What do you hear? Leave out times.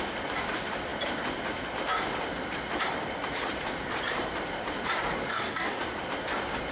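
Empty freight hopper wagons rolling past on the rails.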